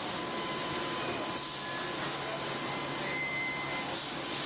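Steady, loud din of paper mill machinery: a dense roar with a thin steady whine, joined by a lower hum about one and a half seconds in.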